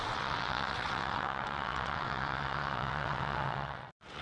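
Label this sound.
jet airliner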